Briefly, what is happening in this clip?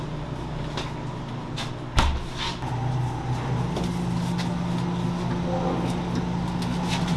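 A proofing cabinet's fan and cooling unit hum steadily.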